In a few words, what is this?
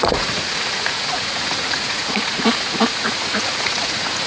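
rocks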